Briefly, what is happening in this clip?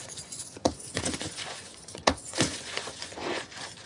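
Hands crushing and crumbling blue-dyed chalk blocks in loose chalk powder: a steady run of irregular crunches and crackles with soft, powdery squeezing, and a few sharper snaps as pieces break.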